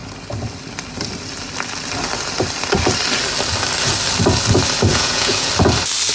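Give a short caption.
Sliced vegetables frying with soy and teriyaki sauce in an oiled pan, sizzling steadily, with a utensil stirring and knocking against the pan now and then.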